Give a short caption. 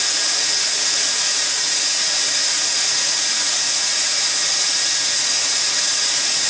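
Horizontal band saw running and cutting through a stack of metal sheets: a steady, loud hiss with a faint high whine, unchanging throughout.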